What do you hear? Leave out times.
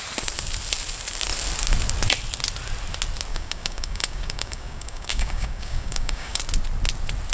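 Wood campfire crackling with frequent sharp pops while a steak grills on a wire grate over the coals.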